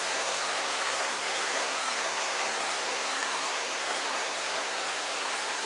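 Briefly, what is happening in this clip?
Steady rush of water over rocks in the river below Dudhsagar Falls, an even hiss.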